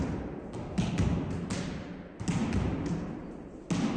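Volleyballs being hit by hands and forearms in passing, sharp smacks about every second and a half with lighter hits and thuds between, echoing in a large gym hall.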